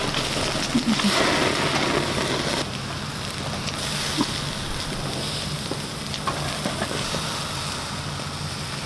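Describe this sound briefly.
Food sizzling on a tabletop grill: pork neck and shellfish cooking over the heat, a steady hiss and crackle.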